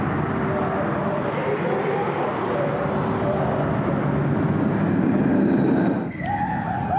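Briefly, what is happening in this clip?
Gerstlauer Infinity Coaster train running along its steel track: a loud, continuous rush of wheel and track noise.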